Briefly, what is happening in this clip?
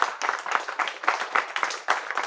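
An audience of a few dozen people applauding.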